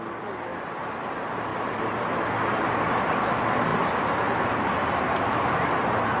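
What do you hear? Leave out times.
Crowd of many people talking at once in a stadium, a blended murmur of voices with no single speaker standing out.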